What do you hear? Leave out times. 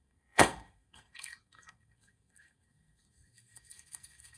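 Scissors cutting open a slime-filled stress ball.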